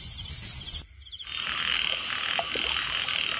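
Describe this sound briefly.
Frogs calling in a dense pulsing chorus, with insects chirping in a steady rhythm. The clip cuts between scenes.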